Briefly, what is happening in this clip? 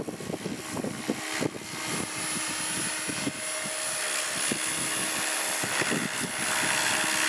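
Electric SAB Goblin 500 RC helicopter flying in close.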